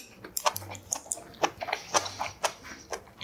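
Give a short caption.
A person chewing and crunching crisp green vegetables dipped in sauce, close to the microphone, with irregular crackly bites and wet mouth sounds.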